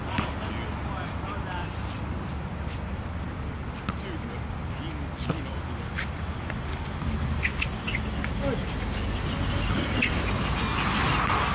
night basketball
basketball court at night
bounce, field-recording, traffic